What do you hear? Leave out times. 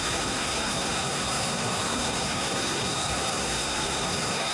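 F-35B's Pratt & Whitney F135 turbofan idling on the ramp: a steady jet whine of high, even tones over a rushing hiss.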